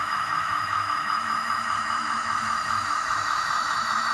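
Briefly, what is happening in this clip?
Model diesel locomotive running on its track: a steady electric-motor whine with a fine, rapid rattle from the wheels and gears.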